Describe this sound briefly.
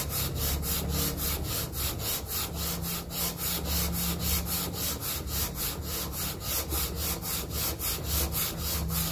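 Aluminium cylinder head of a Kawasaki FH721D V-twin being lapped by hand on an abrasive sheet over a flat plate.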